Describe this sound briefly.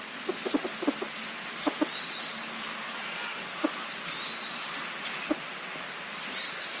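Chickens clucking.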